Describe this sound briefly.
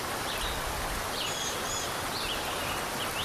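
Outdoor woodland ambience: a steady rushing hiss like running water, with small birds chirping and whistling throughout.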